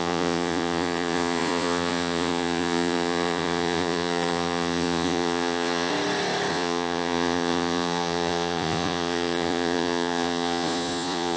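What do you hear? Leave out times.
Double-axis CNC wood turning lathe running, two wooden blanks spinning as its cutters turn them into beaded spindles: a steady motor hum under a constant hiss of cutting.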